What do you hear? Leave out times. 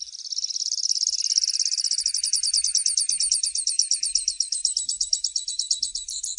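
Grassland yellow finch (Sicalis luteola) singing long, rapid, high trills of fast repeated notes in four bouts. The bouts are broken by short pauses in which a faint steady hiss carries on.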